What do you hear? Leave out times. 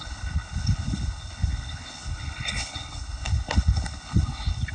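Wind buffeting the microphone as an uneven low rumble.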